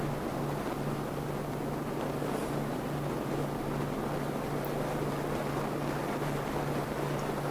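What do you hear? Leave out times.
Wind buffeting a camera microphone on the roof of a moving car, with road noise under it and a steady low hum.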